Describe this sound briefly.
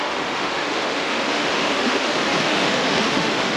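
Steady rush of river water, with wind on the microphone.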